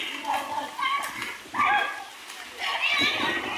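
Children's voices calling and shouting while they play in a swimming pool: five short, high-pitched cries spread over a few seconds.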